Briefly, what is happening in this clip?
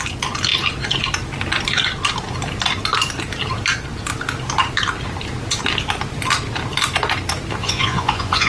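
Close-up mouth sounds of someone eating hard candy cane: frequent irregular clicks of the candy against teeth, with small wet smacks and sucking.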